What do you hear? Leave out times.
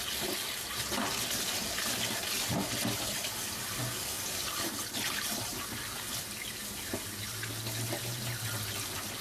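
Kitchen tap running steadily into a glass bowl of water in a stainless steel sink while hands swish and rinse bunches of garlic chives.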